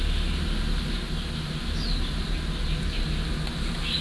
杉福村, Hsiao Liouciou Island - Birds singing
Birds singing, Inside the rock cave
Liouciou Township, Pingtung County, Taiwan